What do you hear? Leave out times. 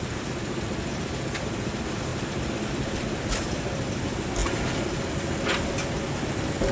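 Passenger train coaches creeping slowly past at close range.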